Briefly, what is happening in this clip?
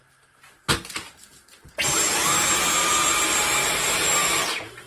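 Dyson V11 Absolute cordless stick vacuum running in eco mode.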